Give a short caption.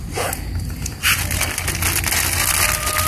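A thin clear plastic bag crinkling and rustling as hands fit it over a freshly grafted bougainvillea shoot to keep the graft moist.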